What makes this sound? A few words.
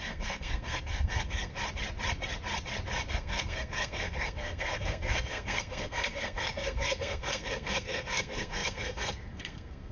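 hand saw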